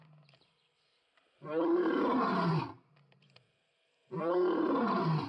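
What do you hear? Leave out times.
Male African lion roaring.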